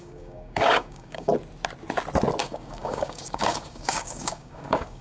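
Cardboard trading-card boxes being handled: a string of light knocks, taps and crinkly scrapes as the boxes are moved and lifted.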